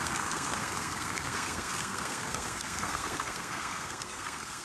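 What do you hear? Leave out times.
Wind rushing over the microphone and ski edges hissing on packed, groomed snow while skiing downhill.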